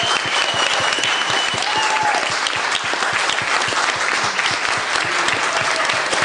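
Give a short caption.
Audience applauding steadily, a dense patter of many hands clapping, with voices mixed in.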